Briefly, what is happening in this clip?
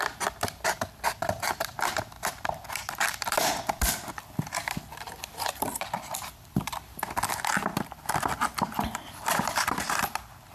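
Stiff clear plastic clamshell packaging being cut with scissors and pried apart by hand: irregular crackling and crinkling, with a few sharp snaps of the plastic.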